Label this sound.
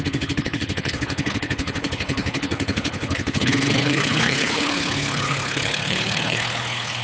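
ATV engine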